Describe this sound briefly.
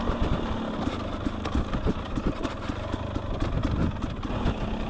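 2021 Husqvarna TE250i dirt bike's fuel-injected two-stroke single-cylinder engine running while being ridden, its pitch shifting up and down with the throttle. Frequent short knocks and clatter are heard over it.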